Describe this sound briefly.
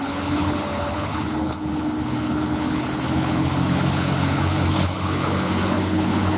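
Mitsubishi Canter dump truck's diesel engine pulling a load of sand up a steep grade.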